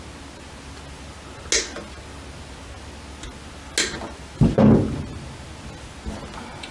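Wire cutters snipping the thin wire tails of a handle, two sharp clicks about two seconds apart, followed by a duller, heavier knock as the cutters are set down on the cloth-covered table.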